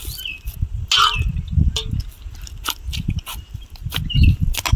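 Hands kneading dough in a steel basin: irregular soft squishing and pressing, with scattered sharp clicks and knocks against the metal bowl, the loudest about a second in.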